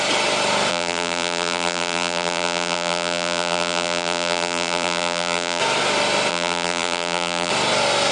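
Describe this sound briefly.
Small engine of a compact ride-on machine running steadily, driving an Allmand backhoe attachment's hydraulics.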